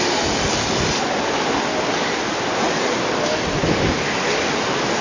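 Steady rushing noise of wind over the open deck of a cruise ship.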